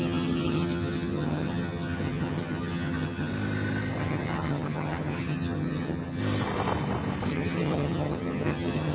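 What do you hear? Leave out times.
Motorcycle engine running at a steady cruise, under heavy wind rush on the microphone from riding speed.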